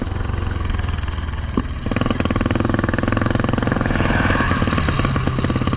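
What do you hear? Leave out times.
ATV engine running steadily as the machine rides along a dirt track, its note swelling a few times as the throttle is opened.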